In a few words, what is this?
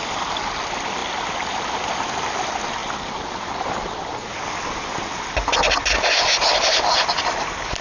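footsteps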